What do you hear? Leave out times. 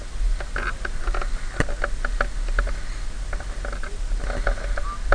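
Nylon fabric of an Edel Space Classic paraglider wing rustling and crinkling in short, irregular crackles as the canopy is gathered up.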